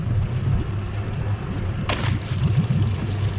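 Steady low rumble of wind and water around a small fishing boat on open water, with a short sharp burst of noise about one and a half seconds in.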